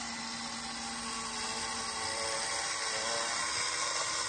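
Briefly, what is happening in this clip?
Cordless mini chainsaw running steadily with a high motor whine as its chain cuts through ivy stems.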